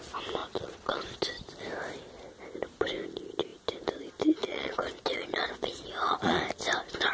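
A child whispering close to the microphone, with many short clicks scattered through it.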